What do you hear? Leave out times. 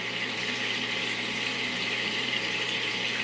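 Steady rush of aquarium water and bubbling from the tank's air lift, over a constant low pump hum.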